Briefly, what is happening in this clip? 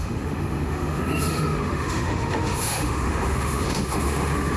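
Natural-gas Mack LR automated side-loader garbage truck working a curbside pickup: engine running with a whine that glides up and down as the lift arm raises and dumps the cart, and several sharp bangs of the cart being shaken out into the hopper.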